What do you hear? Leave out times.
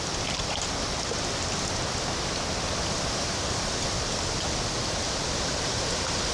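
Shallow swamp water splashing and dripping as white ibises wade and probe with their bills.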